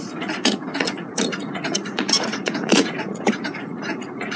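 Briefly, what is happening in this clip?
A clock ticking faintly and steadily, with a handful of louder sharp clicks and taps from brass clock wheels and arbors being handled and seated in a movement's plate.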